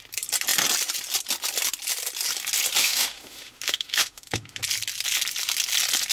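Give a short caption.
Crinkling and crumpling of the plastic wrapping on an LOL Surprise ball and the pink polka-dot plastic blind bag inside it as they are handled, squeezed and torn open.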